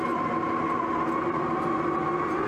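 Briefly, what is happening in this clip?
Case 1150M bulldozer working under load, heard from inside the cab.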